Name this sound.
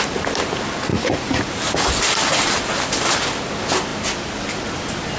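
rustling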